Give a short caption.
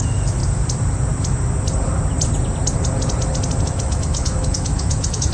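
Male indigo bunting singing in repeated high, quick phrases, over a steady high-pitched insect buzz.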